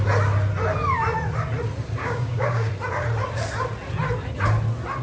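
A team of excited sled dogs in harness barking and yipping, many short barks and high yelps overlapping, with a steady low hum underneath.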